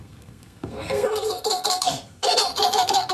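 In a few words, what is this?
baby laughter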